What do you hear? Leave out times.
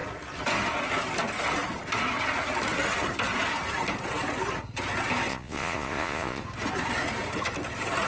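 A long steel rod stirring sugar into water in a large aluminium pot: continuous scraping and swishing, with sharp metallic clinks as the rod knocks against the pot.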